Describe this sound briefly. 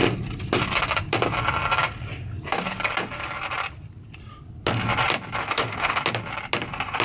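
Hammer tapping on metal bolts set through a plywood board: many sharp metallic knocks in quick runs, with short pauses between them.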